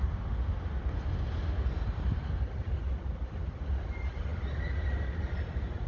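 Coal hopper cars of a CSX freight train rolling past with a steady low rumble of wheels on rail. A faint high wheel squeal comes in about four seconds in.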